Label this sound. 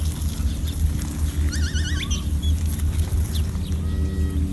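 birds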